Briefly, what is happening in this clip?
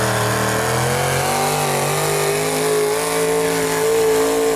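Pulling pickup truck's engine running hard under heavy load as it drags a weight-transfer sled, its pitch climbing, dipping and climbing again.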